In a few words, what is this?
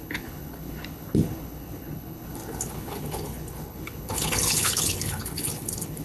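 pouring liquid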